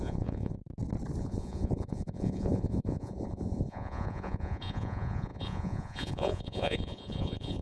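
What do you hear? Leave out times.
Wind buffeting the microphone in a steady low rumble.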